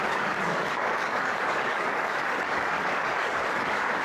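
Audience applauding steadily, a sustained ovation of many hands clapping in a theatre.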